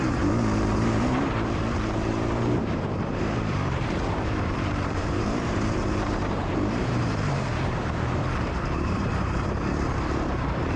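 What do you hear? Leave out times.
KTM 350 XC-F single-cylinder four-stroke dirt bike engine heard from the rider's helmet, revving up and down with throttle and gear changes, with wind rush. The pitch climbs and drops repeatedly.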